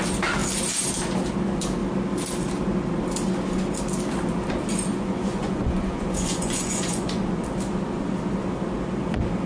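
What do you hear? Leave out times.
A ring of metal keys jingling as they are turned over in the hands, in short bursts again and again, over a steady low hum.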